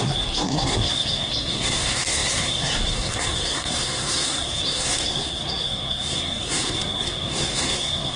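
Chimpanzee cracking nuts with a hammer stone: a few scattered knocks of stone on nut and anvil, with faint grunting, over a steady high insect drone.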